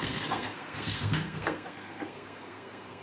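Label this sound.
vacuum cleaner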